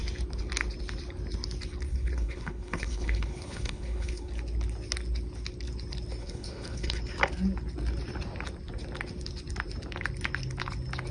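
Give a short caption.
Cat licking a lickable purée treat (Churu) from a ceramic saucer: a run of small, irregular wet tongue clicks and mouth smacks.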